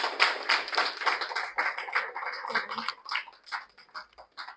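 Audience applauding: dense clapping for about three seconds that thins out to a few scattered claps near the end.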